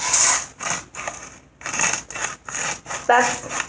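Salt being added to the mix: a run of short, gritty rasps at irregular intervals, several in a row.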